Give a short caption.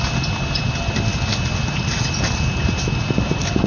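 Hoofbeats of a ridden horse moving on arena dirt.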